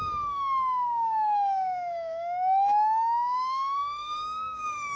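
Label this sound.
fire engine siren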